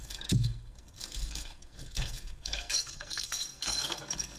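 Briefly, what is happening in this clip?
Steel lifting chains and come-along hooks rattling and clinking as they are handled and hooked onto a diesel cylinder head, with many sharp metallic clinks and low handling bumps.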